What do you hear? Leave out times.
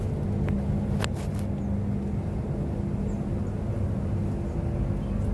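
Steady low engine hum of motor traffic.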